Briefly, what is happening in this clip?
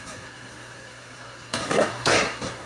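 Metal rulers being slid, lifted and set down on a wooden worktable over fabric.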